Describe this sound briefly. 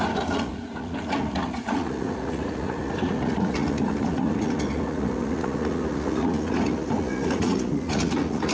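CAT 320D hydraulic excavator's diesel engine running steadily, with irregular bursts of cracking and crunching as the bucket pushes through felled tree trunks, branches and soil.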